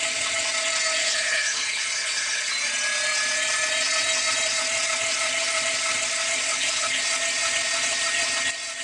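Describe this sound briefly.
An electric grinder starts suddenly and runs steadily: a motor whine over a wide grinding hiss.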